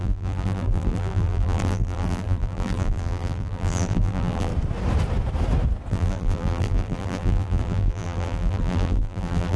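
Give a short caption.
Outdoor noise: wind rumbling on the microphone, mixed with passing street traffic.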